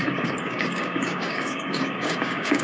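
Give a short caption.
Bathroom sink tap running steadily, with small splashes and drips as a soapy toy is washed under it.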